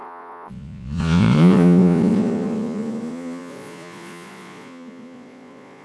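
Porsche Cayman 987.2's flat-six pulling away hard through a Soul Performance valved exhaust with the valves closed: about a second in the revs climb steeply, then keep rising more slowly as the car draws away. Around five seconds in the engine note drops once and carries on more quietly as the car recedes. Before that, a distant car's steady engine note is cut off.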